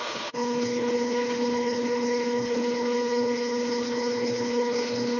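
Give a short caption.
Jet JWTS-10 table saw running steadily while its blade is slowly cranked up through a walnut zero-clearance insert, cutting the blade slot.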